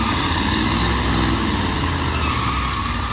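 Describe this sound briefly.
Drag race car engines idling, a steady loud low-pitched running sound.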